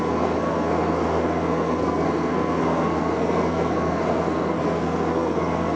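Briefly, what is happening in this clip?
Cabin drone of a Saab 340B's twin General Electric CT7 turboprop engines in flight: a steady, unchanging low propeller hum with a thin constant whine above it.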